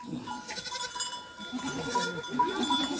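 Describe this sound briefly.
Goats bleating.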